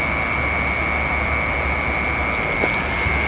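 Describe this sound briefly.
Night insects chirping.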